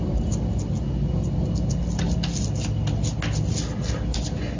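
Hands squeezing and patting a ball of raw ground beef, giving soft, irregular wet squishes and slaps over a low steady hum.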